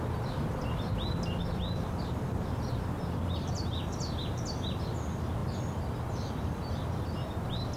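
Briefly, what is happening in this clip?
Outdoor ambience of small birds chirping over and over, short high calls all through, over a steady low background rumble.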